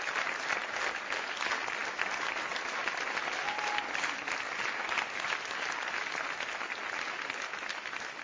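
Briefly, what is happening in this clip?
Audience and performers applauding, dense steady clapping with a couple of short calls from the crowd.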